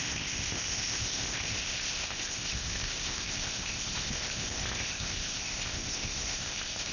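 Sliced sausage frying in oil in a pan on a hot stove top: a steady sizzling hiss with tiny pops scattered through it.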